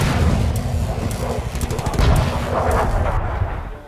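Loud edited-in booming, explosion-like hits with a heavy low rumble, starting suddenly and loudest about two seconds in.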